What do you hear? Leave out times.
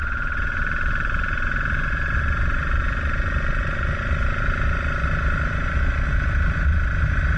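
BMW F650GS motorcycle engine running under way, with heavy wind rumble on the handlebar-mounted microphone.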